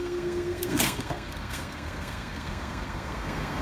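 A level crossing's Yodalarm sounds a steady tone while the barriers rise. It cuts off about a second in with a single sharp clunk. Road traffic engines rumble after that, getting louder near the end as the waiting cars start across.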